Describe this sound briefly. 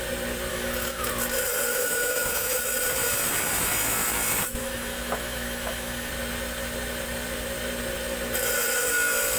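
Large motor-driven grinding wheel shaping a steel tari blade.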